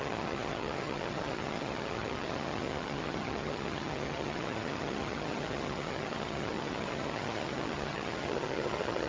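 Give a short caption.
Ocean surf breaking on a wide sandy beach: a steady rush of noise.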